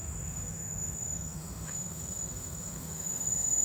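Wood-fired vertical steam boiler under steam: a steady high-pitched whine over a low rumble.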